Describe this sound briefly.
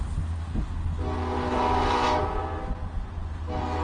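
Norfolk Southern freight train passing close by.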